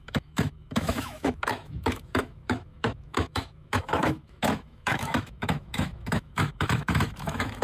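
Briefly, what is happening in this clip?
Cosmetic jars, compacts and lipsticks being set down and slotted into an acrylic organizer: a long run of light plastic taps, clicks and knocks.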